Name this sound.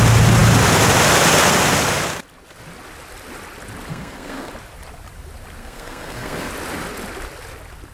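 boat wake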